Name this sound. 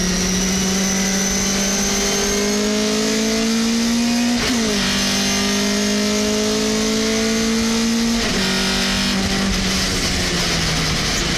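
race truck engine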